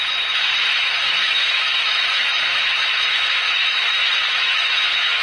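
Tsunami DCC sound decoder in an Athearn N scale FP45 diesel locomotive playing its prime mover and turbocharger sound through the model's tiny speaker: a steady hissing drone with a thin, unchanging high whine.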